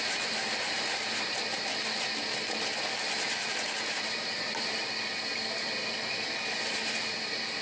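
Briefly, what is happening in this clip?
Shaving brush working shaving cream into a lather in the palm: wet, crackly brushing that swells in brighter spells. Under it runs a steady background hiss and hum.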